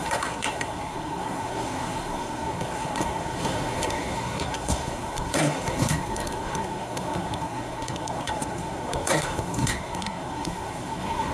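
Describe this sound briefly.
Spring-loaded impact punch-down tool with a 110 blade on its high setting, snapping as it seats and trims Cat5e conductors into the 110 slots of a network patch panel.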